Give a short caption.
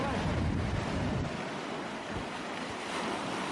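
Sea waves washing and splashing against rocks, a steady rushing surf.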